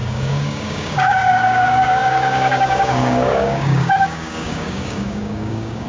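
Isuzu D-Max pickup with an aftermarket exhaust accelerating, its engine running with a deep exhaust note. About a second in, a high steady whine joins it for about three seconds and this is the loudest part; then the sound settles back to a steady drone.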